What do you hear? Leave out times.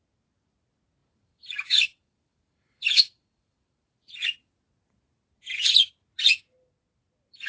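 Budgerigar chirping.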